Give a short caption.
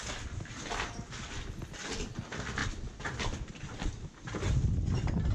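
Footsteps crunching and scuffing over rubble and debris on a concrete floor, in a quick irregular run of clicks and crackles.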